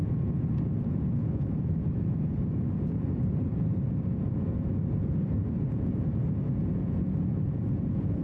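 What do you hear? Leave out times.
Steady cabin noise inside an Airbus A350-900 on final approach: a low, even rumble of its Rolls-Royce Trent XWB engines and the airflow, heard from a seat over the wing, with a faint steady tone on top.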